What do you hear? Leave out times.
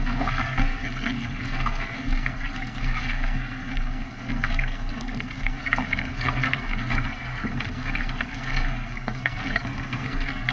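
Water splashing and rushing as a K1 racing kayak is paddled, the paddle blades dipping in and out of the water.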